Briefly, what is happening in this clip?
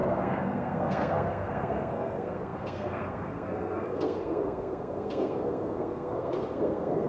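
Airplane engine noise from an aircraft flying over: a loud, steady roar that dips and swells again.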